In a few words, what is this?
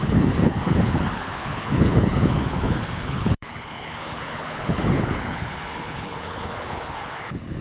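siren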